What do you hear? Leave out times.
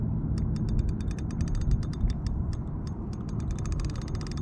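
Fishing reel being cranked to bring in a hooked fish, its gears whirring steadily.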